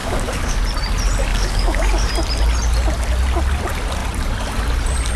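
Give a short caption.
Steady trickle of water over a low rumble, with small birds twittering faintly and high throughout. The heron itself makes no sound.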